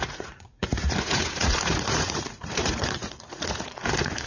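Thin plastic bag crinkling and rustling as it is handled, with many sharp crackles and a short pause just under a second in.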